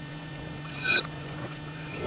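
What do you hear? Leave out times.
Steady electrical hum under scattered sharp clicks and clinks of a metal fork and knife against a plate.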